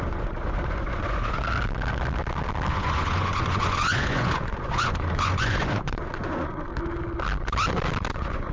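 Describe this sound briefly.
Radio-controlled car driving with the sound picked up on board: loud running noise and rattle.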